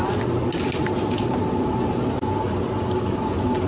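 A wire supermarket trolley rolling steadily over a tiled floor, with the wheels rattling, over a constant hum of store machinery.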